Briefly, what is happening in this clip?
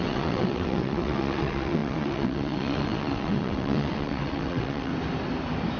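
Munich U-Bahn Type A metro train pulling into an underground station and braking to a stop. Its motor whine falls slowly and steadily in pitch as it slows, over the running noise of wheels on rail.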